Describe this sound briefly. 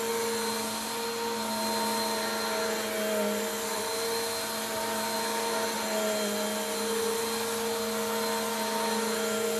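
Bissell PowerForce Compact upright vacuum cleaner running on a rug, its filters freshly cleaned: a steady motor hum and whine over the rush of air.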